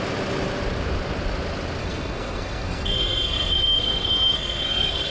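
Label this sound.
tractor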